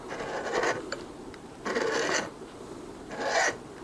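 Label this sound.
thread tap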